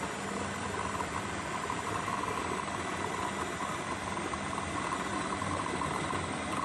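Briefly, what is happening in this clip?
Electric food processor running steadily, its motor whirring as the blade chops a wet red pepper mixture.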